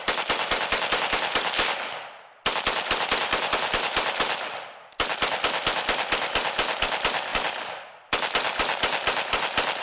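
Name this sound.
rifle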